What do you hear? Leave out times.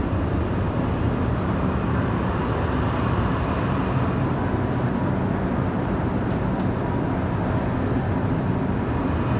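Metro train running into the station and standing at the platform: a steady rumble and hiss.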